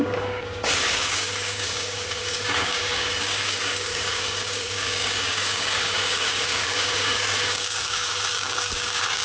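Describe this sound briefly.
Electric arc welding: steady crackling of the arc as steel angle-iron legs are welded to a steel base plate.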